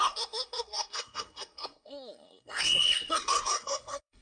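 High-pitched human laughter: a shrill squeal breaks into a quick run of 'ha-ha' bursts, and this happens twice. Near the end it gives way to a steady hiss.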